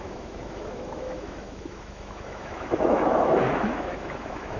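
Southern right whales surfacing in choppy sea: a whooshing blow of breath about two and a half seconds in, over wind and water noise. A low steady drone comes in near the end.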